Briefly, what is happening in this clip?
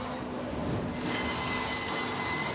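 Pezzolato TLA 15 firewood processor running.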